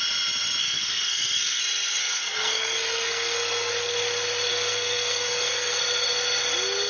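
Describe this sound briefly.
Wet tile saw with a diamond blade running loud while cutting through agate: a steady motor whine with a grinding hiss.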